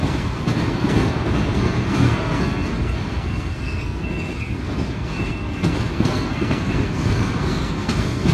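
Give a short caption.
Freight train of autorack cars rolling steadily past: a low rumble of steel wheels with regular clicks over the rail joints, and a faint thin wheel squeal on and off.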